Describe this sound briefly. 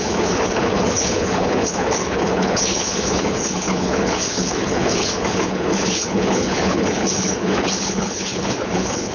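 Passenger train cars rolling along the track, heard from outside the coach: a steady, loud rattle and clatter of wheels and running gear over the rails, with brief high-pitched wheel squeals now and then.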